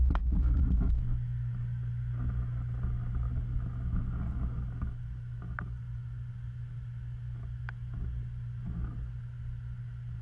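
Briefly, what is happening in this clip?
Underwater sound in a koi pond: a steady low hum from the pond's pump.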